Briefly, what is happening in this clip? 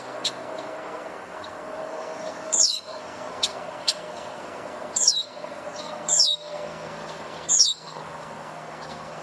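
Red-winged blackbird calling.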